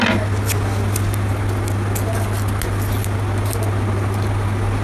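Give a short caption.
Small clicks and taps of plastic parts being handled and pressed into a speaker housing, over a steady low electrical hum.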